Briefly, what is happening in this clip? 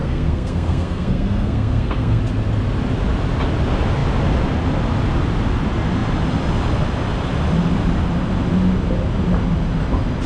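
Manhattan street traffic heard while driving: a steady, loud rumble of engines and tyres on the road.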